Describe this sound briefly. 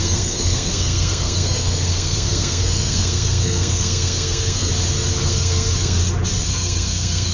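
Automotive paint spray gun hissing steadily as compressed air atomizes a basecoat onto a car body, over the steady low hum of the spray booth's fans.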